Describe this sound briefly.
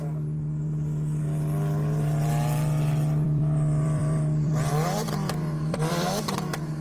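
Subaru WRX's turbocharged flat-four running through a straight side-exit exhaust, first cruising at steady revs.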